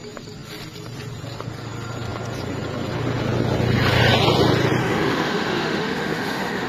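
A motor vehicle driving past on the road: its noise swells over a few seconds, is loudest about halfway through, then slowly fades.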